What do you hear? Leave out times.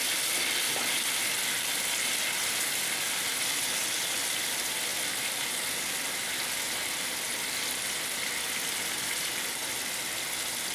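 Grated beetroot, carrot and onion sizzling steadily in a frying pan, the hiss slowly growing quieter, with a few light knocks of a spatula against the pan.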